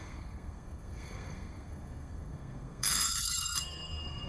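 Doorbell ringing once, a short bright ring of under a second about three seconds in, its tones ringing on briefly as they fade.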